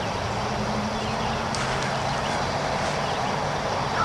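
Open-air ambience at a golf driving range: a steady noisy background with a low steady hum, a faint sharp click about one and a half seconds in, and short repeated bird calls near the end.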